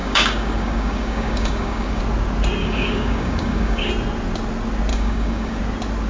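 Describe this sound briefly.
Scattered computer mouse clicks, a dozen or so at uneven intervals.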